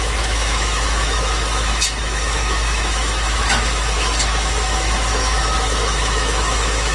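KitchenAid stand mixer running steadily, its wire whisk beating butter, sugar and eggs into sponge-cake batter. Two short clicks about one and a half and three and a half seconds in.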